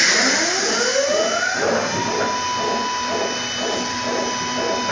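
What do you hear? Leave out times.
Electric drive motors of a wheeled welding repair robot starting up with a short burst of hiss.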